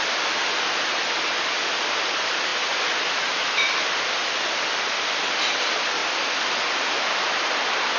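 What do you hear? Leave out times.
The Foroglio waterfall making a steady, even rush of falling water.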